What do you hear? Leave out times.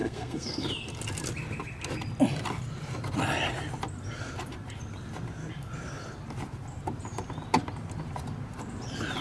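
Hands working in the tight space behind a Chevy Traverse headlight housing to reach the bulb, making scattered small plastic clicks and knocks.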